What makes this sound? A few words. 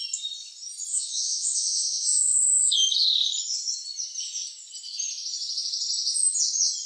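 chirping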